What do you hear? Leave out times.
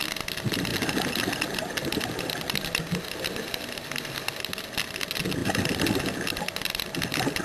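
Underwater sound of scuba diving.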